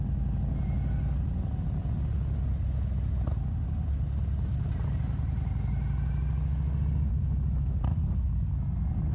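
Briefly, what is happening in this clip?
Many motorcycle engines running together in a steady low rumble as a large group of riders gathers.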